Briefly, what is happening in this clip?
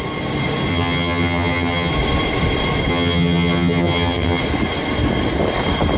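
Sydney Trains Oscar H set electric train pulling in along the platform.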